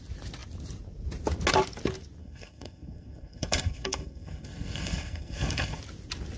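Dry logs and branches being laid onto an open fire pit: a few sharp wooden knocks, the loudest about two seconds in, then a stretch of rustling twigs and dry grass near the end.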